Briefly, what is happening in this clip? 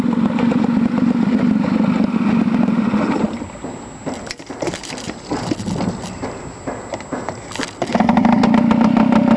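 Mariner 5 hp two-stroke outboard running in a test barrel with its propeller churning the water.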